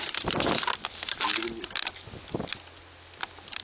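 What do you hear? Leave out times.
Handling noise on a helmet camera's microphone.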